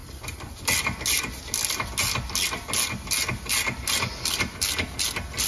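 Socket ratchet clicking in quick, regular strokes, about three or four clicks a second, as it turns a brake caliper bolt on a 2018 VW Polo; it starts about half a second in.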